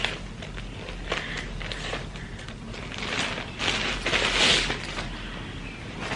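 Rustling as a slick-material bodysuit is handled, in a few short bouts of rustling, loudest about three and a half to five seconds in.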